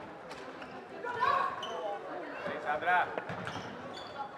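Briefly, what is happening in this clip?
Players calling and shouting in an echoing sports hall, mixed with short sharp clacks of floorball sticks and the plastic ball on the court.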